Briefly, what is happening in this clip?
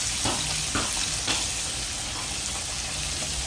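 Sliced sweet peppers, tomatoes and garlic sizzling steadily in a non-stick frying pan.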